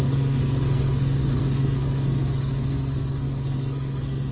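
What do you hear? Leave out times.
Helicopter engine and rotors running on the ground, heard from inside the cockpit.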